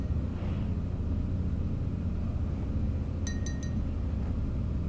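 Steady low room hum, with three quick ringing clinks about three and a half seconds in: a paintbrush tapped against a glass water jar.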